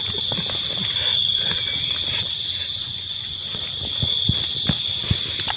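Steady, high-pitched trilling chorus of insects, with a few soft knocks and scrapes of a small knife digging into soft soil.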